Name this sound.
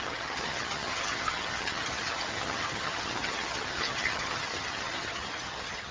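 rain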